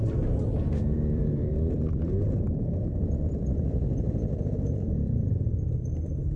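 Honda Elite E scooter engine running under way, heard from on board, its pitch shifting between about one and two and a half seconds in, over steady wind noise on the microphone.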